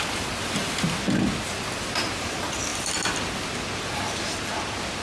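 Scattered small handling knocks and clicks at a potter's wheel: a dull knock about a second in, a sharp click soon after, and a quick cluster of clicks with a brief high metallic ring about two and a half seconds in, over a steady low background hiss.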